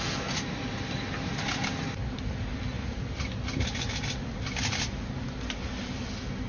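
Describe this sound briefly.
Steady low rumble inside a parked airliner cabin.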